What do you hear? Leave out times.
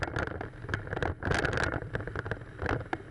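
An old car driving, heard from outside the car body: a steady low engine drone with road noise, wind, and frequent short knocks and rattles.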